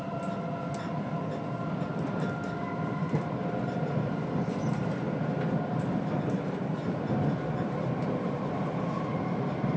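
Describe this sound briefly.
Interior sound of a C751B metro train running under power: the whine of its Fuji Electric IGBT-VVVF traction inverter and motors over a steady rumble of wheels on track.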